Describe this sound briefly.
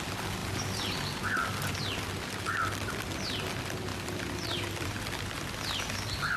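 Birds chirping outdoors.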